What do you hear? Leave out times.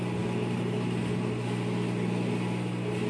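Overlock (serger) machine with a steady low motor hum.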